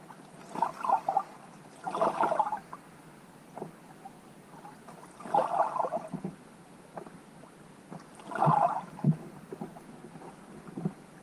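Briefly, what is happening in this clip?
Muffled underwater sound picked up by a camera sitting in lake water.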